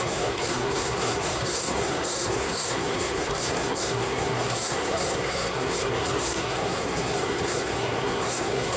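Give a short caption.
Graphite pencil scratching across sketchbook paper in many quick, short strokes, with a faint steady hum underneath.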